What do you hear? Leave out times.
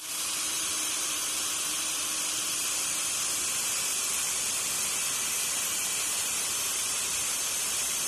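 A small rotary tool running with a steady whine as its bit works on an RC car's chassis and suspension mount.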